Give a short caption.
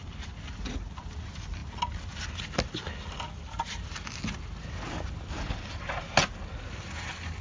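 Scattered light clicks and knocks of hand work on a car's front brake hub and disc, with some rustling, over a low steady rumble.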